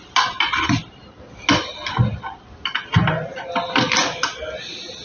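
Light metal clicks and small taps, irregular and scattered, as screws are handled and set into the holes of an office chair's steel seat mechanism.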